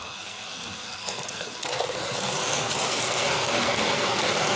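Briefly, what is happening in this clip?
Plarail battery-powered toy trains running on plastic track.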